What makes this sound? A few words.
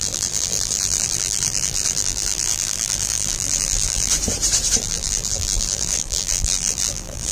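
spice shaker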